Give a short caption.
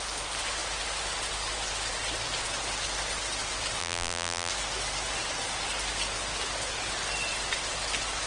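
Steady rain falling: an even hiss of dense drops, with faint ticks of single drops and a low rumble underneath.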